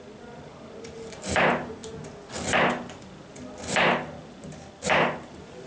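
Kitchen knife slicing through a crisp vegetable onto a plastic cutting board: four slow, even cuts about a second apart, starting about one and a half seconds in, each a short rasp that falls in pitch.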